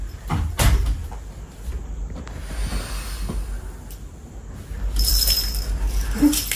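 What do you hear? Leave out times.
A few sharp knocks.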